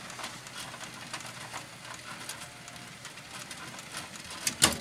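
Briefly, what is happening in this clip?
Rock-Ola 496 jukebox record mechanism running through a test cycle.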